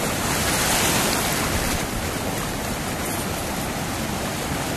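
Ocean surf breaking and washing up the beach: a steady rush of waves, swelling a little about a second in.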